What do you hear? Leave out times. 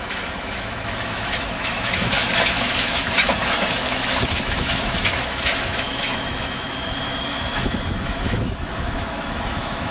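Wrecking-ball crane's engine running steadily, with three long stretches of louder rattling and clattering over it.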